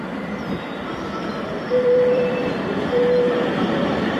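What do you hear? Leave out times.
ČD Class 380 (Škoda 109E) electric locomotive and its coaches arriving at a platform, the rumble of wheels on rails growing louder as the train approaches.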